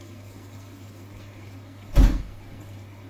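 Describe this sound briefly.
Kitchen clatter of dishes and utensils: a few sharp knocks.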